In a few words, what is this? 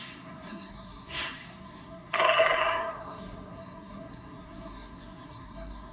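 woodpecker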